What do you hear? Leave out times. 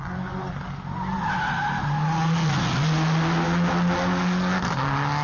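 Rally car engine revving hard as it drives close past.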